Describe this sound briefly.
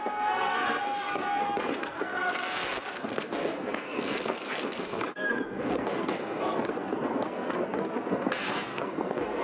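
Fireworks going off over a city: a continuous dense crackle of bangs and pops.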